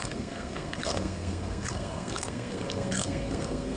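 A cat chewing pieces of raw potato: quiet, sharp crunches at irregular intervals, roughly one every half second to a second.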